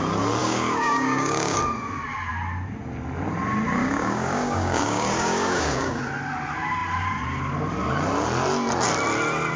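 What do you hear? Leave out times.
Dodge Challenger doing donuts: tires squealing in a long continuous skid while the engine revs up and down over and over.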